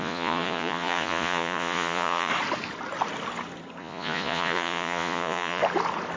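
Water splashing and sloshing as a kayak capsizes and is rolled back upright with the paddle in a fast storm roll. The splashing swells twice, first as the boat goes over and again as it comes up.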